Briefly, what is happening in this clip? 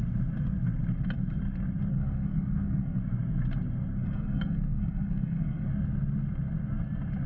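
Polaris RZR 800 side-by-side's twin-cylinder engine running steadily as it drives along a rough dirt trail, its pitch rising and falling a little. Scattered clicks and rattles run through it.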